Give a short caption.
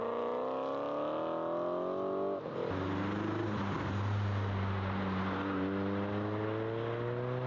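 Modified cars accelerating away one after another, loud. Each engine note climbs in pitch and drops sharply at each upshift before climbing again through the next gear.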